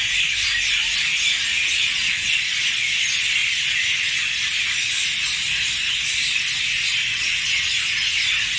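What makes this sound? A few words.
insects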